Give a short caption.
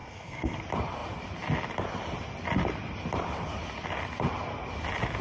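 Fireworks going off.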